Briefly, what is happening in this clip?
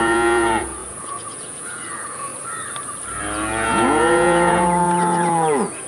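Cows mooing.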